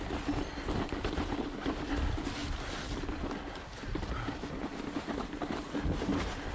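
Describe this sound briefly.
Mountain bike riding down a rough dirt trail: tyres rolling over dirt and rocks and the bike rattling and clattering without a break, with a steady buzz throughout.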